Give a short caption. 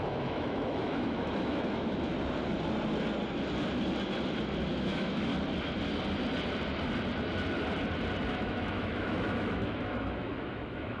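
Four Engine Alliance GP7200 turbofans of an Airbus A380-861 at takeoff climb thrust, passing close overhead.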